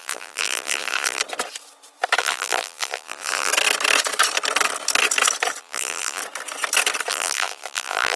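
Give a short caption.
Clicks, scrapes and rattles of metal conduit, fittings and wires being worked into an electrical panel.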